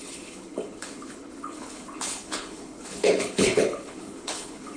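Kitchen handling clatter: a few light knocks, then a louder cluster of knocks and clatters about three seconds in, and one more knock near the end, as sliced onion goes from a plastic mixing bowl into a slow cooker's crock and the utensils are put down.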